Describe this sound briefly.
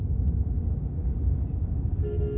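Steady low road rumble of a moving car.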